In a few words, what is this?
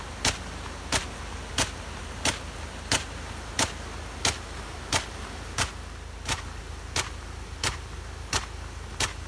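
impact sprinkler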